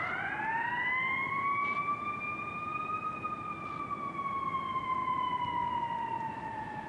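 Fire truck siren wailing: it winds up quickly in pitch over about a second and a half, holds, then slowly falls away.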